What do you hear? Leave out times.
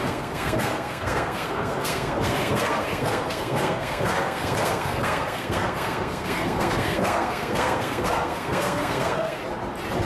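Several antique stationary gas engines running together, a dense, irregular mix of exhaust thumps and mechanical clatter.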